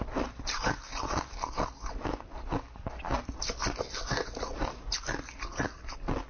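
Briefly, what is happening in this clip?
A person biting and chewing chunks of refrozen freezer-frost ice.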